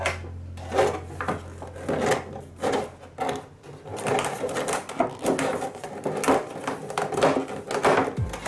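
Clear plastic blister packaging being handled and pulled apart: irregular crinkles, clicks and scrapes of thin plastic.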